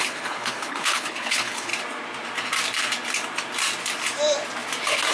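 Irregular light clicks and taps of things being handled in a kitchen, with a louder rustling burst about four and a half seconds in.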